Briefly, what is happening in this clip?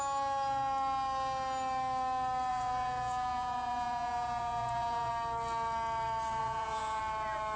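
A fire engine's mechanical siren coasting down in one long, slowly falling wail. Truck engines rumble low beneath it.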